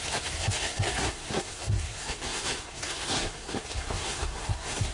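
Irregular rustling with light knocks and a few low thumps: things being handled at a kitchen counter.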